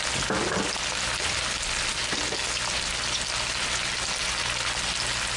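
Onion, bell pepper and ketchup sizzling steadily in a hot oiled wok over high heat, stirred with a wooden spatula.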